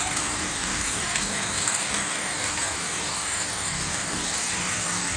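Steady hissing, rushing noise with a faint low hum underneath, unchanging throughout.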